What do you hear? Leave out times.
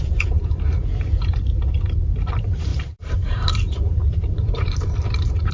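Close-up chewing and wet mouth clicks of someone eating a soft shrimp, potato and rice dish, over a steady low hum.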